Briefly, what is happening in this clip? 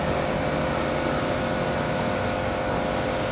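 Electric pressure washer running and spraying water: a steady motor whine under the hiss of the jet, unchanging throughout.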